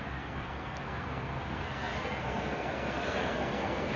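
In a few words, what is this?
wind and traffic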